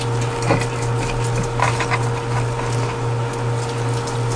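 Hands tucking rolled napa cabbage, perilla leaf and sliced pork bundles into a pot: soft scattered leaf rustles and small clicks, one a little sharper about two seconds in, over a steady low hum.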